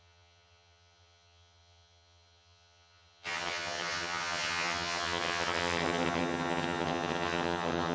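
F-35A Lightning II's Pratt & Whitney F135 jet engine: at first a faint, steady hum with a few thin whine tones as the jet rolls down the runway. About three seconds in, it jumps abruptly to loud, steady jet engine noise at takeoff power as the aircraft lifts off, then cuts off suddenly near the end.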